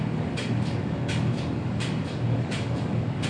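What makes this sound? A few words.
machine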